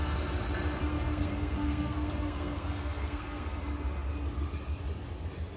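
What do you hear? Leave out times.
Freight train passing close.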